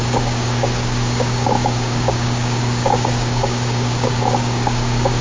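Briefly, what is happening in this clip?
Plush sleeping-cat toy's internal mechanism running.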